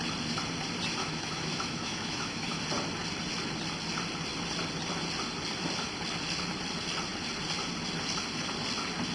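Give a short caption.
Milking machine running in a parlour: a steady hum and hiss from the vacuum system, with faint ticks throughout.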